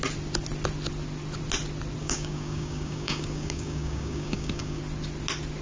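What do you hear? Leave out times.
Silicone pop-it fidget toy, its bubbles pressed through one at a time by a finger, each giving a short sharp pop; about eight pops at uneven intervals.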